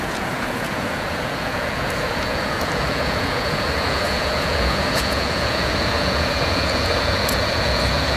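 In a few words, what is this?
traffic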